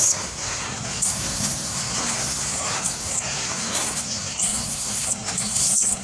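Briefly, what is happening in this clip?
Infant macaque squealing: about a dozen short, very high-pitched squeals, each rising and falling, some coming in quick pairs.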